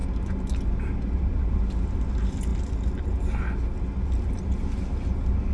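A man biting into and chewing a crispy fried chicken sandwich, with scattered small crunching and mouth clicks, over a steady low rumble inside a car.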